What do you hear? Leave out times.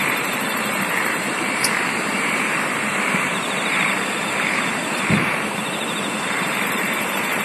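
Dense evening chorus of frogs and insects calling in a rice paddy, a steady pulsing din.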